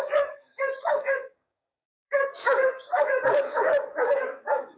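A dog barking rapidly and repeatedly, about three barks a second, with a short break in the middle.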